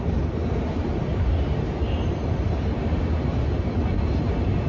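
Steady low rumble of a passenger express train rolling slowly out along the platform, heard from on board the moving coach.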